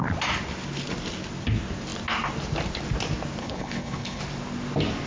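Someone rummaging low beside a wooden cabinet: a few sharp knocks and thuds, with small clicks and taps between them, over a faint steady hum.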